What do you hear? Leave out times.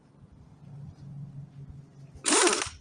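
Pneumatic impact wrench working a riding-mower deck's blade nut to take the blade off: a few short blips.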